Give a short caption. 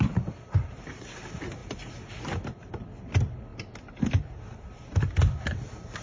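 Irregular knocks and clicks of a hard plastic massage-chair skirt panel being handled and seated against the chair's metal frame.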